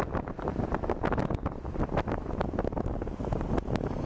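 Wind buffeting the camera's microphone: a loud, steady low rumble broken by frequent short crackles.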